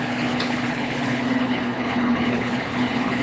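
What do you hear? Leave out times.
Crab-fishing boat's motor running steadily with a constant hum, with a few light knocks and clicks over it.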